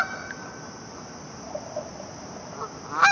geese honking honk
Canadian geese honking in river with crickets and fish jumping. City BG noise with overhead subway train pass in distance.
Channel.
crickets, geese, squawk, subway